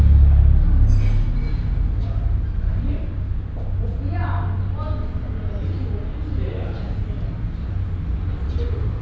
溪湖福安宮, Xihu Township - In the temple
In the temple, Traffic sound
Changhua County, Taiwan, 6 April 2017